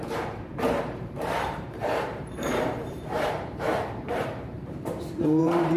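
Repeated short strokes of a hand tool worked at the base of a submersible pump, about one and a half a second. Near the end, a man's voice holds one long, wavering note for about two seconds, louder than the tool strokes.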